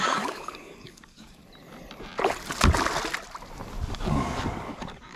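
A hooked pike of about 50 cm thrashing and splashing at the surface beside the boat: a few irregular bursts of splashing, the loudest about two and a half seconds in.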